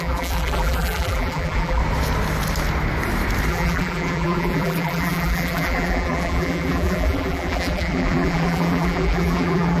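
A low, steady engine hum over street background noise, swelling and fading a little now and then.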